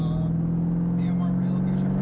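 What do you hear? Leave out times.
Supercharged 2007 Ford Mustang GT's 4.6-litre V8 under way.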